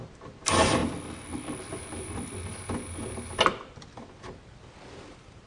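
Cordless power ratchet on a long socket extension running for about three seconds, a steady motor whine, backing out a 10 mm screw. It starts suddenly and stops with a click, with a few light clicks of the socket before it.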